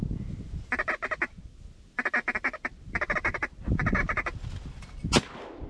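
Ducks quacking in four quick runs of rapid, evenly spaced quacks, then two shotgun shots about a second apart near the end, the first the louder.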